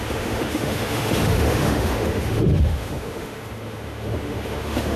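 River water rushing through a shallow riffle around a drifting kayak, with wind on the microphone. A short, loud low burst comes about two and a half seconds in, and the rush is quieter after about three seconds.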